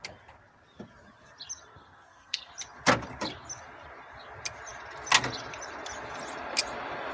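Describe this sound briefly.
Scattered metallic clicks and knocks of hand tools and parts being handled during engine work.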